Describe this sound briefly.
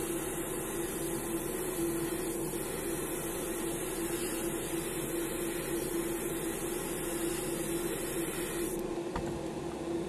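Steady whir of a small electric motor with a constant hiss of air, from an airbrush painting setup.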